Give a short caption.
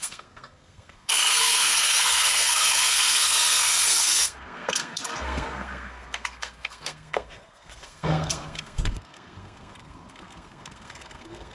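Clicks, knocks and ratcheting of hand tools and metal hardware as aluminium handguard backbones are bolted to a motorcycle handlebar.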